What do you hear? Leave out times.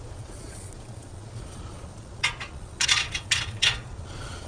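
Wood pellets dropped by hand into the metal burn tube of a homemade pellet heater.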